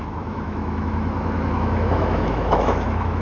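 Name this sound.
traffic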